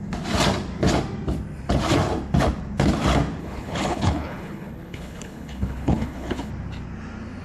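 Red plastic screw lid of a sprayer's tank being twisted off by hand: a series of rasping plastic-on-plastic turns, then a couple of light clicks as it comes free.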